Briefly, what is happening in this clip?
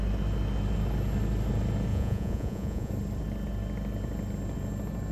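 Helicopter running steadily, heard from on board, with a rapid low rotor beat under a steady engine hum.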